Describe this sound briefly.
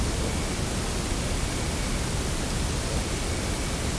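Steady hiss from a trail camera's microphone.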